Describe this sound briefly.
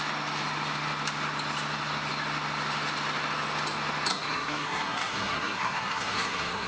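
Diesel engine of a Kleemann Mobirex EVO 110 tracked impact crusher running steadily while the machine tracks onto a lowboy trailer.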